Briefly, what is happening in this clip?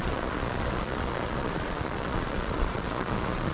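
Heavy rain falling steadily on a rice paddy and marshy standing water, a dense even hiss of drops.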